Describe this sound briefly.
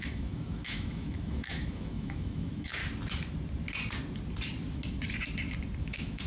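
Hand tools and small carburetor parts being handled on a table.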